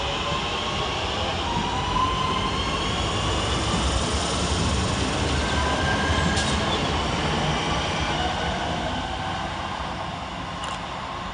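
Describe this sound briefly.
Two coupled Class 323 electric multiple units pulling away, their traction motors whining in several rising tones over the rumble of the wheels on the rails.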